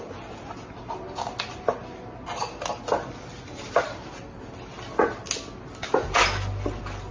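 Cardboard plant-shipping insert and paper wrapping being handled as a potted plant is worked loose: rustling with irregular taps, knocks and scrapes, the sharpest about six seconds in.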